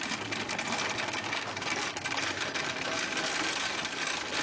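Floor jack's wheels rolling and grinding over rough pavement under the weight of an engine: a steady gritty rattle full of small clicks.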